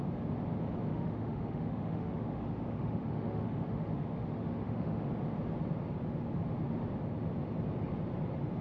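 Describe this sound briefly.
Scania P410 truck's diesel engine running steadily under way, with tyre and road noise.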